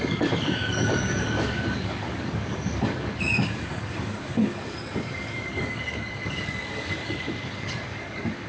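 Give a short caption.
Coach wheels running over rail joints and points, heard close from the coach doorway.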